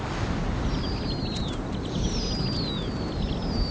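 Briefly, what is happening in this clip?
A series of high, thin, downward-sliding bird chirps, several overlapping, over a steady low rush of wind.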